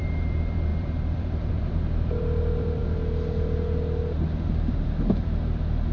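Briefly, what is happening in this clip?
Phone ringback tone, the call ringing unanswered, playing through a car's cabin speakers.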